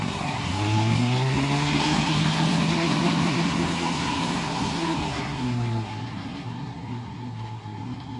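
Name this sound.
pickup truck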